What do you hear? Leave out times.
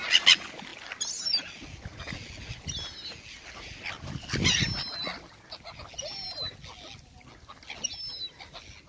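A flock of gulls calling as they crowd in to be fed, with short, harsh cries repeated again and again and overlapping.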